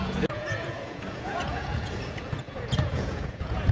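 Basketball being dribbled on a hardwood court during live play, a few separate bounces, over the murmur of voices in the gym.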